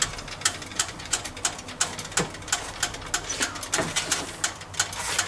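Irregular sharp crackles and pops, several a second, from the hot ribbed plates of a Tefal OptiGrill Elite contact grill with burger buns toasting on them.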